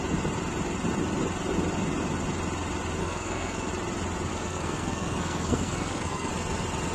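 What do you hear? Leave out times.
MTZ Belarus walk-behind tractor engine running steadily under way.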